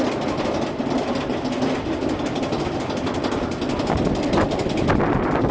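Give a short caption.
Roller coaster train being hauled up a chain lift hill: a steady mechanical rattle with rapid clacking.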